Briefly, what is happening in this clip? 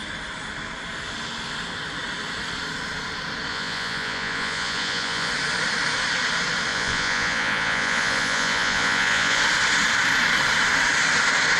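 Airbus H135 (EC135 P2) helicopter's twin turboshaft engines starting up.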